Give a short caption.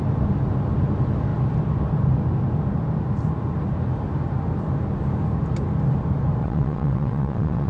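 Steady drone of a car driving through a road tunnel.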